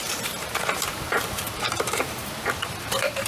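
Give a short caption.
Irregular metallic clicks, taps and scrapes of hand tools and loose parts as the silicone-sealed timing cover is worked off a GM 3800 V6 engine.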